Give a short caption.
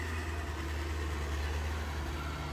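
Truck engines pulling uphill as loaded cargo trucks pass close by, a steady low engine drone.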